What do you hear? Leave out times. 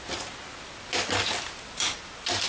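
Thin laser-cut wooden kit pieces clicking and clattering irregularly as they are picked up and set down on a paper-covered table.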